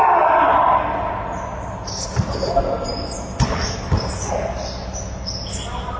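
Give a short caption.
Basketball in play in a sports hall.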